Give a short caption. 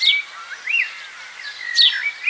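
Songbirds chirping and whistling in a busy chorus.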